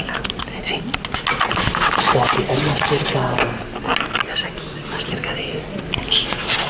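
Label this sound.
microphone handling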